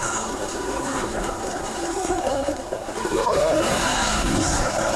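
Whine of an electric two-wheeler's motor, rising in pitch as it speeds up a little under three and a half seconds in, then falling away again, over a low rumble.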